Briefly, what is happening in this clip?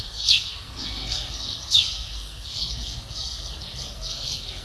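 Birds chirping faintly and continuously, many short high chirps coming thick and fast, over a faint low hum.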